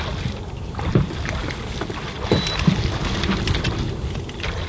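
Wind rumbling on the microphone aboard a small boat on the water, broken by several sharp knocks, the loudest one near the end.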